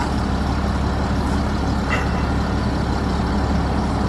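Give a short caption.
Jaguar XF's 3.0-litre V6 turbodiesel engine idling steadily, heard from inside the cabin as a low, even hum.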